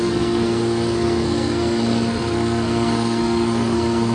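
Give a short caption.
Electric motor and hydraulic pump of a scrap metal baler's power unit running, a steady, unchanging hum.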